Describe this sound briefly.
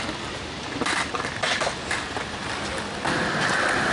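Skateboard wheels rolling over a concrete skatepark, with sharp clacks of the board hitting the surface again and again as the skater pops and lands tricks. The rolling comes in two long runs.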